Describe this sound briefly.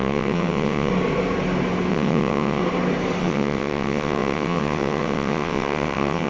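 Personal watercraft engine running steadily at high power, driving water up the hose to a flyboard.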